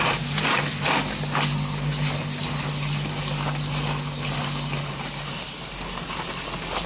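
Running tap water pouring onto sliced jengkol (dogfruit) in a plastic colander, steady splashing while a hand stirs and rubs the wet slices, with a few sharper splashes and clatters in the first second or so. A steady low hum runs underneath and stops about two-thirds of the way through.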